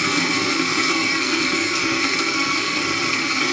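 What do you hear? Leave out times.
Eureka Mignon Specialita espresso grinder's 55 mm flat burrs running steadily, a fairly quiet grinder at about 65 dB on a sound meter.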